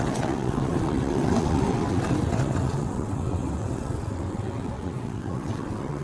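Road traffic noise: a steady rumble of passing vehicles that swells about a second in and then eases off a little.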